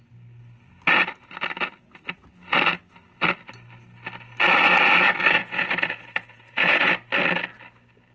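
A 1954 CBS model 5165 five-tube radio playing through its speaker over a steady low hum, its sound cutting in and out in irregular bursts. The restorer suspects a bad contact somewhere in the set.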